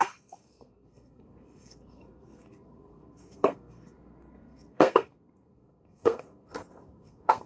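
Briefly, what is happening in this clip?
Empty plastic Play-Doh tubs clacking against each other and the plastic high-chair tray as they are stacked and handled.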